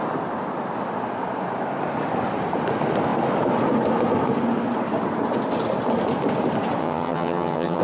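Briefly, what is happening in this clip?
Train running on the line: a steady rolling rumble of wheels on rail that swells and eases several times, mixed with road traffic noise.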